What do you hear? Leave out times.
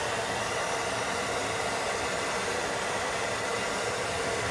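Hair dryer's motor and fan running steadily, smooth and no longer cutting out now that its frayed power cord has been resoldered to the switch.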